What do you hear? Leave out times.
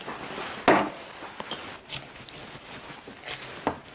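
Knife cutting beef hooves on a wooden cutting board: irregular sharp knocks of the blade against the board, a dozen or more, some much louder than others, with clinks of metal dishes among them.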